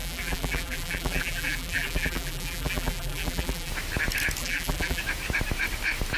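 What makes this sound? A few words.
duck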